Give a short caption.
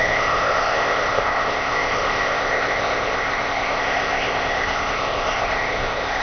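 Handheld hair dryer blowing steadily on its cold-air setting.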